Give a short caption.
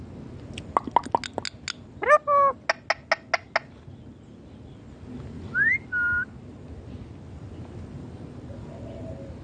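Rose-ringed (Indian ringneck) parakeet whistling and clicking.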